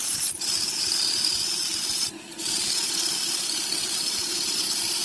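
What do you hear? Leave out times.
Wood lathe running, with turning tools cutting and rubbing on the spinning wood.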